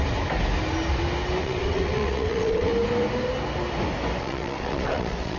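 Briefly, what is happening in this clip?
Hiroden Green Mover low-floor tram pulling into the station.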